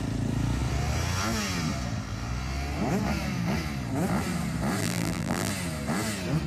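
Enduro motorcycle engine revved in repeated quick throttle blips, its pitch rising and falling about twice a second, over the steady drone of other bikes running.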